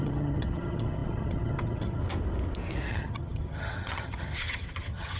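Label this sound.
fabric rustle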